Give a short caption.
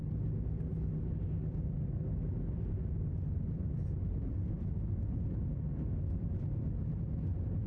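Car driving on studded winter tyres, with a steady drone of engine and tyre noise that holds an even level throughout.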